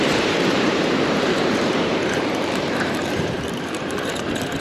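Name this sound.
wind and surf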